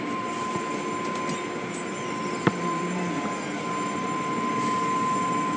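Automatic car wash tunnel running: a steady rush of water spray and spinning brushes. A thin, steady high whine runs alongside and cuts off near the end, with a brief knock about two and a half seconds in.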